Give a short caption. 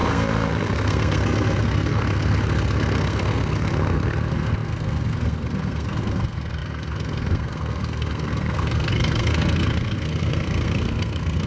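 Propeller aircraft piston engines running on the ground.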